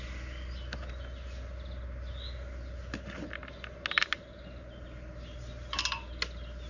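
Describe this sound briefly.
Waterside outdoor ambience with a steady low wind rumble on the microphone.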